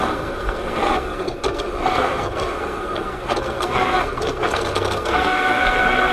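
Cricut vinyl cutter's motors driving the blade carriage and mat while cutting vinyl: a whirring in short runs at shifting pitches, with one longer steady whine about two-thirds of the way in.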